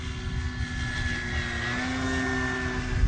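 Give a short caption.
Dynam C-188 Air Tractor RC plane's electric motor and propeller whining steadily as it flies by.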